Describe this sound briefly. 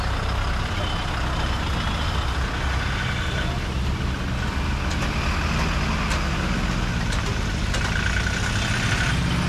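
Road traffic crossing the tracks: truck engines running and tyres hissing on the wet road.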